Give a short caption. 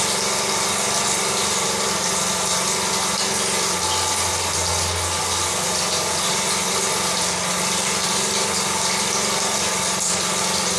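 Water running steadily, as from a tap or shower, with a low hum underneath.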